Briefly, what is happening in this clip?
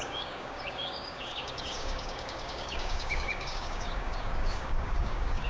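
A train passing.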